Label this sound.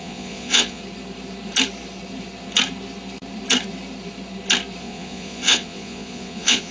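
clock tick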